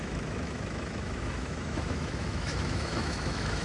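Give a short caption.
Motor vehicle engine running steadily with a low rumble.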